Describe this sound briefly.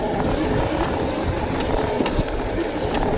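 OSET 24 electric trials bike ridden fast over a rough dirt singletrack: the motor's whine rising and falling with speed over the rattle of the bike and its tyres on dirt, with wind rumbling on the camera microphone.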